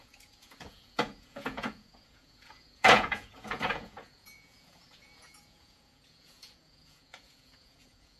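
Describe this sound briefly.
Insects chirring steadily on one high note, with scattered wooden knocks and clatters from building work.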